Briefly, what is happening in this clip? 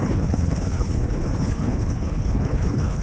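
Adventure motorcycle's engine running at a steady pace while riding off-road, with wind buffeting the microphone throughout.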